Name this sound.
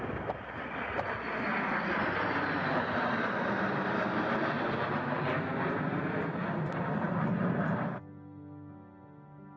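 jet aircraft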